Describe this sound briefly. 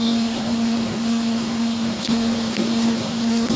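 Lingering hum of a 1926 church bell slowly fading.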